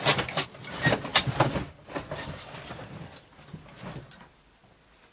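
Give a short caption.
Thin wooden boards and workshop pieces being handled and knocked against each other.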